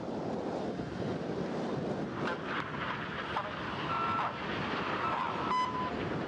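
Steady rumble of a formation of BAE Hawk T1 jets flying overhead, mixed with wind on the microphone. A short faint beep comes about five and a half seconds in.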